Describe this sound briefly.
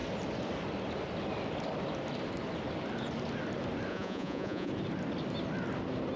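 Riverside outdoor ambience.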